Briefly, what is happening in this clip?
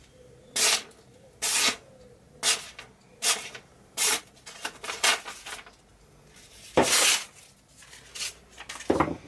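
Sheet of paper being torn by hand into strips.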